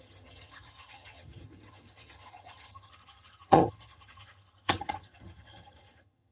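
Teeth being brushed with a manual toothbrush: a fast, scratchy back-and-forth scrubbing. Two loud knocks come about four and five seconds in, and the scrubbing cuts off suddenly near the end.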